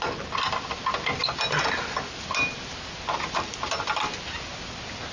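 Irregular metallic clicks and clinks, about a dozen sharp taps with one short ringing ping about halfway through. They come from pliers working the parking-brake shoe hardware (the small drum-in-hat brake and its clips) on a pickup's rear disc brake.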